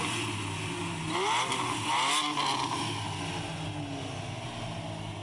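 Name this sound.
car engine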